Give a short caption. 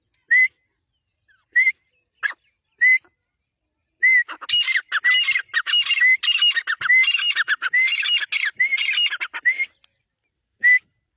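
Grey francolin calling.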